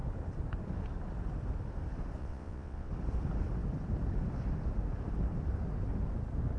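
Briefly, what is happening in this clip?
Wind buffeting the camera microphone: a loud, low rumble that swells and eases unevenly throughout.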